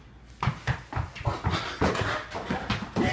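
Irregular thuds and taps of a mini basketball dribbled on a hardwood floor, mixed with the players' footsteps, starting about half a second in.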